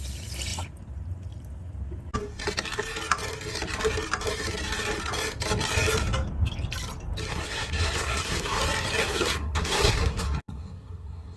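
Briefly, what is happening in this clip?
Wire whisk beating custard powder into milk in a ceramic bowl, with quick light clinks and scraping against the bowl. Later, sugar is poured into an aluminium pot of milk.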